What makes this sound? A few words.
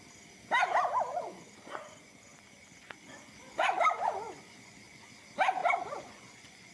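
dog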